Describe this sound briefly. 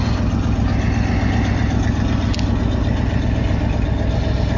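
1978 GMC Suburban's original 350 V8 with Quadrajet carburettor idling steadily, heard inside the cab, shortly after a cold start in freezing weather.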